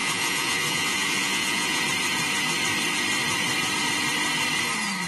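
Electric countertop blender running at a steady speed, mixing egg, salt, pepper and vinegar for mayonnaise before the oil goes in. Near the end it is switched off and the motor winds down with a falling pitch.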